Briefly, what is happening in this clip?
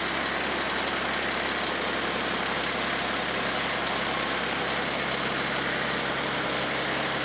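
Kioti CS2220 sub-compact tractor's three-cylinder diesel engine running steadily just after a cold start at −22 °C, still cold and warming up.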